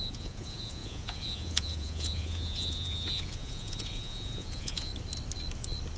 Soundscapes > Nature
Fire Outside Near Lake, NSW, Australia
Lake, Fire, Outside, Near